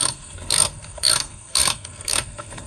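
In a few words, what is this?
ratchet wrench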